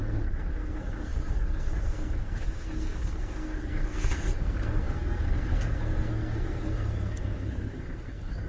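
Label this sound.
vehicle engine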